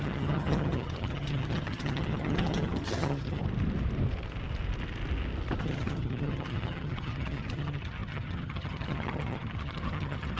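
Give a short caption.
Mountain bike descending fast over a rough, gravelly trail: wind rumbling over the camera microphone, with the clatter of tyres, chain and frame knocking over stones.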